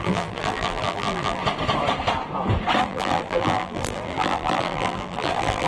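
Airsoft guns firing rapid, irregular single shots, several a second, as sharp clicks and cracks, with one sharper crack about three and a half seconds in.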